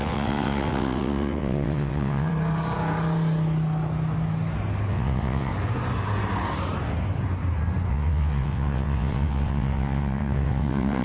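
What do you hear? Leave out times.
Sports car and supercar engines revving and accelerating past one after another.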